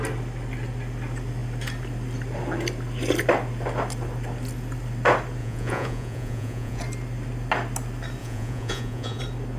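Wooden spoon scooping from a ceramic bowl, knocking and scraping against it in scattered light clicks, the loudest about a third and halfway through, over a steady low hum.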